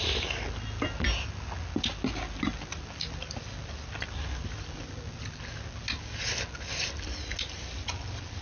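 Two people chewing food close to the microphone, with a few sharp clinks of steel spoons against stainless steel bowls, the loudest a little under one and a half seconds in.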